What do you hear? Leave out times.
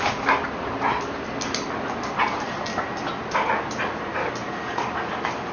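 Two dogs, a yellow Labrador retriever and a smaller dog, play-wrestling, with many short whines and yips and scuffling clicks.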